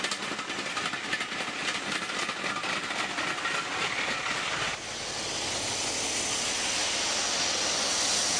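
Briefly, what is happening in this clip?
BR 'Peak' diesel-electric locomotive working under power.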